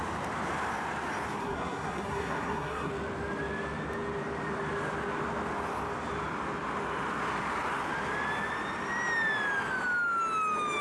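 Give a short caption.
Fire engine sirens on a slow wail, rising and falling, over steady motorway traffic noise.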